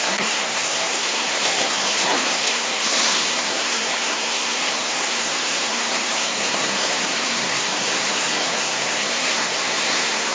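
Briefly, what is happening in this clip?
Steady rain falling, an even hiss.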